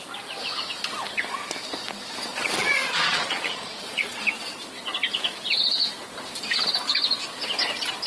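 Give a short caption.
Caged greenfinches giving short, scattered chirps and calls, with clicks and flutters of the birds moving about the wire cage.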